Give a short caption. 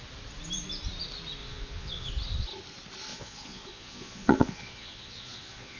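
Birds chirping in the background.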